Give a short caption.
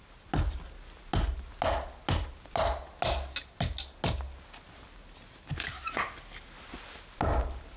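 Axe splitting and trimming a piece of dry cedar on a log.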